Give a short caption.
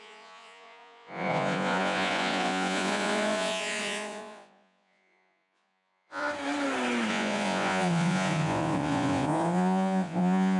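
Rally cars driven flat out past the microphone one after another, engines revving hard, with the pitch climbing and dropping sharply at gear changes and lifts. Each pass starts and stops abruptly, with a brief silence shortly before the last one.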